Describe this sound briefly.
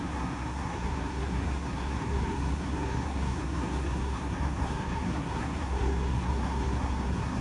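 Heavy diesel trucks and highway traffic running steadily.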